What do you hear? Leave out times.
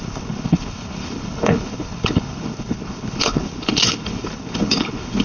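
Scattered clicks, clinks and rustles of a Jetboil camp stove being handled and set up: its cup, burner and gas fuel canister knocked together and screwed in place.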